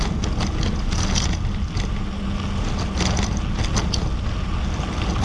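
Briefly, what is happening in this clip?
Wind rushing over the camera microphone of a moving bicycle, with a steady low rumble of tyres rolling on a sandy dirt track and frequent small clicks and rattles from bumps.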